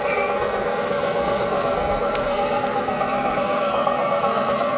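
Radio-controlled model tugboats under way, giving a steady engine-like drone with a fixed pitched hum, with a few faint high chirps now and then.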